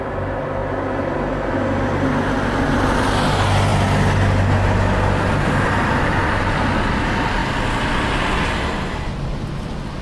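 A car passing close by: its engine and tyre noise swell up to a peak about four seconds in, then fade away as it moves off.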